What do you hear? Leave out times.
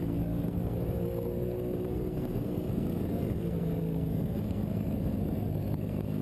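Suzuki SV motorcycle's V-twin engine under way, with wind rush on the microphone.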